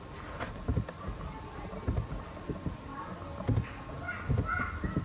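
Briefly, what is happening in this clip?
Scattered computer keyboard and mouse clicks during copy-and-paste editing.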